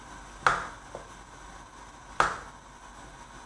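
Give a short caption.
A metal ladle knocking and clinking in a wok of boiling water and pork bones as the foam is skimmed off. There are about seven sharp, ringing knocks.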